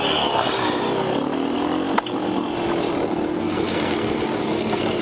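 Dirt bike engine running as the bike pulls away and rides off along a gravel trail, its pitch rising over the first half second and then holding fairly steady. A single sharp click comes about two seconds in.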